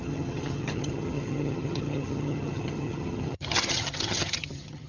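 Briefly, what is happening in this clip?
Metal shopping cart rolling over a tiled floor, a loud steady low rumble.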